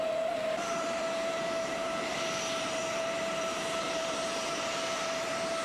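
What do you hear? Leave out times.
French Navy Dauphin helicopter turning its rotor on the ground, its turbine engines giving a steady high whine over a rushing noise.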